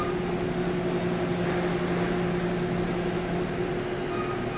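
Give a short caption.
Seoul Subway Line 5 car heard from inside as it runs into the station: a steady rumble and hiss with a constant motor hum.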